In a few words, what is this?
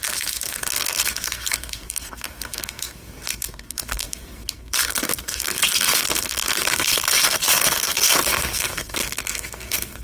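card pack wrapper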